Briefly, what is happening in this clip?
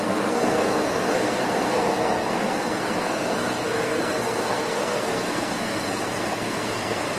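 Ford F-550 bucket truck running steadily with its PTO engaged, the engine driving the hydraulic pump while the aerial boom swings and lowers.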